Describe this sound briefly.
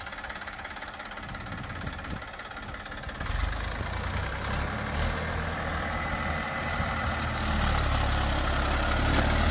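Massey Ferguson 241 tractor's three-cylinder diesel engine pulling a loaded trolley of soil.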